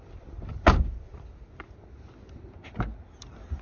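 Suzuki Vitara rear passenger door swung shut, with a loud thud about a second in. Lighter clicks follow, then a second, duller thump near the three-second mark.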